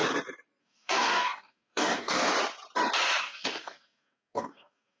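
Badminton rackets striking a shuttlecock in a doubles rally: a string of sharp hits roughly a second apart, each trailing off in echo.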